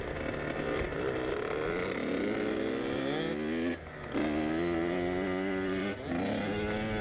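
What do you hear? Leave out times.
Dirt bike engine on a motocross track, revving hard and easing off over and over as the throttle is worked.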